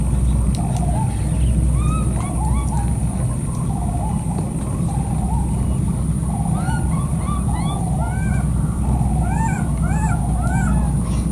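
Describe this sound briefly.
Many short, arched animal calls, repeated again and again with no pause, over a steady low rumble and a steady high hiss.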